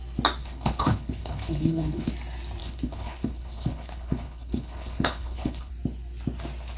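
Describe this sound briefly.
A hand mixing a thick batter of rice flour and gram flour with water in a stainless steel bowl. Fingers and bangles keep clicking and scraping against the steel.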